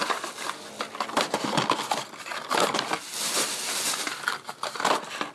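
Plastic shopping bag and clear plastic blister packs crinkling and rustling as toy cars are handled and stuffed into the bag. Irregular crackles and clicks run throughout, with a sharper crackle about three seconds in and another near the end.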